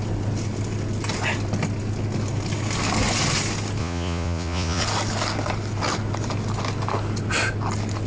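Rummaging through rubbish inside a wheelie bin: faint crinkling and rustling of plastic and cardboard packaging, swelling briefly around the middle, then a few short sharp clicks and knocks, over a low steady hum.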